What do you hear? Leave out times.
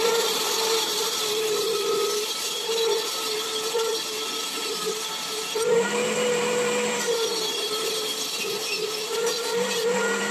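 Homemade table saw, its blade and motor set in a plywood box, running with a steady whine while a strip of wood is ripped on it, the sound changing in places as the wood is fed through.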